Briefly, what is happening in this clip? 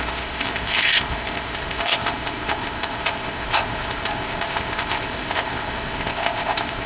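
Plastic spring clamps being handled and clipped onto a small wooden model as freshly glued side walls are clamped: scattered light clicks and taps.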